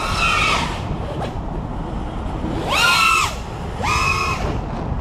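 FPV quadcopter's brushless motors whining in three short throttle bursts, near the start, about three seconds in and about four seconds in, the pitch gliding up and down with each punch. A steady low rushing noise runs between the bursts.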